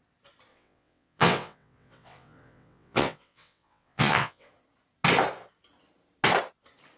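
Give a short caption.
A bottle thrown against a wall, hitting again and again.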